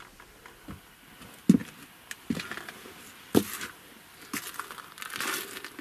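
Footsteps crunching in trampled snow, irregular, with a few sharp knocks; the loudest knock comes about one and a half seconds in.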